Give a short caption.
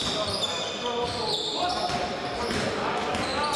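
Basketball being dribbled on a hardwood court, its repeated bounces mixed with players' shouts and calls echoing around a large sports hall.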